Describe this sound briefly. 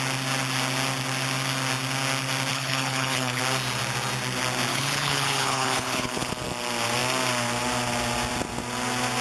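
Octocopter's eight motors and propellers humming in flight.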